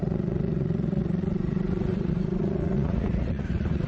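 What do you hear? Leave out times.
Motorcycle engine with a noisy exhaust pipe running under way, its pitch rising and falling with the throttle.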